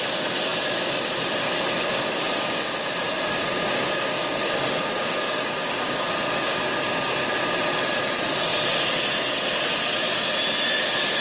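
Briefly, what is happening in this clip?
Military jet engines running at ground idle and taxi power: a loud, steady rush of noise with high whining tones on top.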